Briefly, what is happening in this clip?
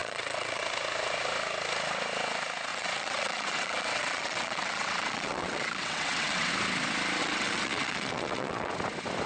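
Rescue helicopter's rotor and turbine running loud as it comes in low to land, a dense steady noise with a fast rotor chop.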